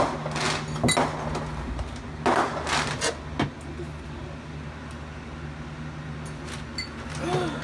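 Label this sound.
clicks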